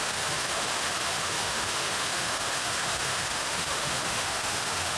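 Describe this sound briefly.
Water splashing over a small rock-garden waterfall into a pond.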